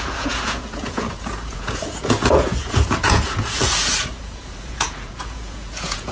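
A cardboard box being handled: a paper sleeve slides and rubs against it, with a sliding rush near the middle. A few light knocks come as the box is set on a wooden desk, the sharpest about two and a half seconds in.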